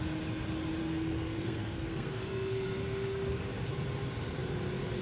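Steady rushing drone of airport noise heard from inside the terminal behind glass, with a faint held tone underneath that steps up slightly in pitch about two seconds in.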